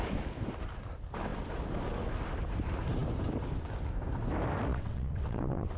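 Skis scraping and chattering over choppy, hard-packed snow in surges with each turn, loudest about four and a half seconds in, over a steady rumble of wind buffeting the microphone at speed.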